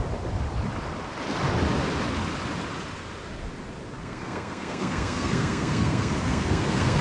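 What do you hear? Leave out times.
Atlantic surf: small waves breaking and washing up over wet sand at the water's edge.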